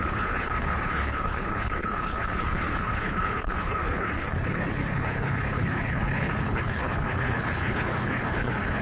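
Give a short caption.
Engine and road noise of a vehicle driving in city traffic, loud and steady, recorded from aboard the moving vehicle.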